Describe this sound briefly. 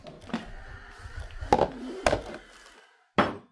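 Household knocks and clatter, with a hand brush sweeping spilled sugar into a plastic dustpan on a wooden floor.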